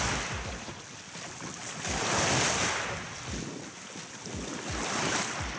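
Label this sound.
waves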